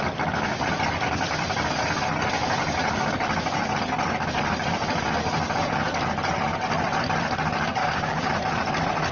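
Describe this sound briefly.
Race car engine running loud and rough at idle.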